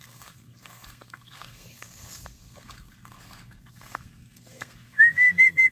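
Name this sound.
whistle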